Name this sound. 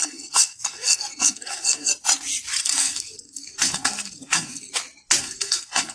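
knife chopping wood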